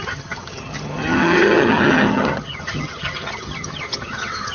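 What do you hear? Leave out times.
Cattle in a herd mooing: two long moos, the first the loudest.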